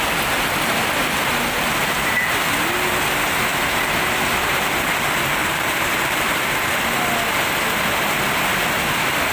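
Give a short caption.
Steady rain falling on dense garden foliage, an even hiss of drops on leaves.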